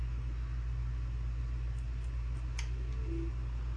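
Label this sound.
hum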